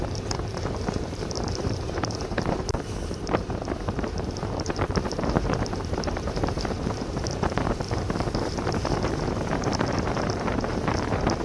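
Wind rushing over the microphone of a bike-mounted camera on a road bike at about 25 to 30 mph, mixed with tyre and road noise and frequent small clicks and rattles.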